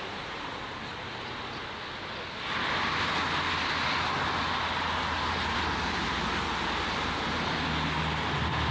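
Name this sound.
car engine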